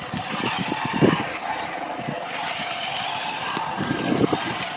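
Wind buffeting a handheld phone microphone in irregular low gusts, over a steady outdoor hiss; the strongest gusts come about a second in and again near the end.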